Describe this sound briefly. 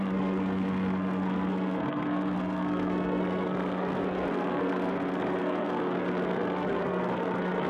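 Car engine droning steadily at high motorway speed, with heavy road and wind noise, heard from inside the car's cabin.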